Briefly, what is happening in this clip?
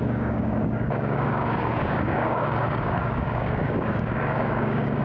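Helicopter flying nearby, its rotor and engine running with a steady, droning hum.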